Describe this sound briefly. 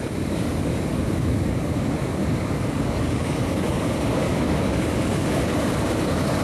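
Ocean surf breaking on a beach.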